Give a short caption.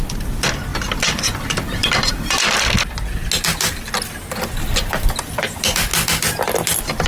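Metal hand tools working nails out of old pallet wood: a series of sharp knocks and taps of a hammer against pliers and boards, with a few longer scraping sounds as nails are drawn out of the wood.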